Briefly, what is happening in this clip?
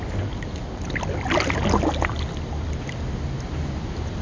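Kayak paddle strokes in calm river water: the blade dipping in and dripping.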